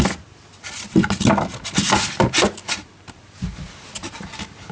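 Handling noises of a card certificate folder being opened and pressed flat: a sharp tap, then about two seconds of quick scrapes and rustles of card, dying away after that.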